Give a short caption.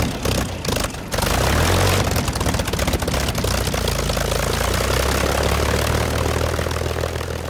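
A propeller plane's engine running steadily.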